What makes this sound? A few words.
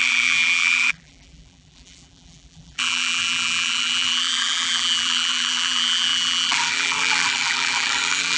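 rotary tool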